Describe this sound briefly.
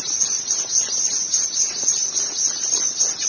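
Insect chirping.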